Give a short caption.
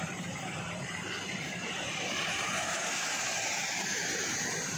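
Road traffic on a city street: vehicles running past.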